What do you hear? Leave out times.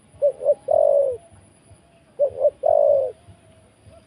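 Spotted dove cooing.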